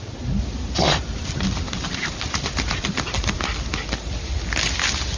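A small dog snorting sharply once into a mole trench about half a second in, then crackling and crunching dry leaves and roots as she digs and bites at them, a run of quick little clicks.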